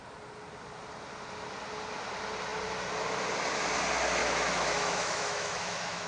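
A truck driving past, its engine and tyre noise building up, loudest about four and a half seconds in, then fading away.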